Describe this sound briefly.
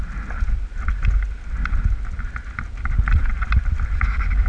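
Mountain bike clattering and bumping down a rough, rooty singletrack descent, with heavy rumble from bumps and wind on the camera microphone and many sharp knocks and rattles.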